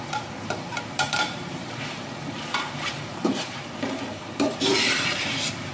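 Long metal spoon stirring and scraping in an aluminium cooking pot, with a few sharp clinks of metal on metal as spices are mixed into the chicken masala. About four and a half seconds in there is a brief hiss.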